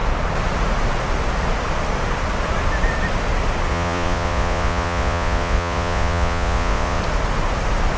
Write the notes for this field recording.
To the left of me were a line of pine trees that sang even with the slightest of breezes, and to the right was a hillside with a series of small waterfalls running down its slope. This recording includes Curlew, Grey Heron, Redshank, Greylag geese, Herring Gulls and the sound of seals rolling in the water of the still loch. Sony M10 and SAAS.